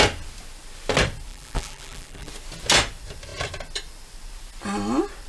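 A ceramic frying pan and a plate knocking and clattering as a pancake is turned out of the pan onto the plate and the empty pan is put back on a glass-ceramic hob. There are about four sharp knocks, a second or so apart.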